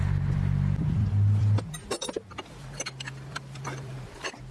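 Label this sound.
wrench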